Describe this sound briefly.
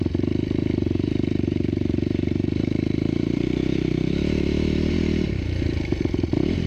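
Adventure motorcycle engine running under way.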